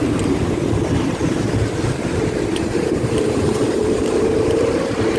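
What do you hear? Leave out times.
Street traffic: car engines and tyres passing close by on a city street.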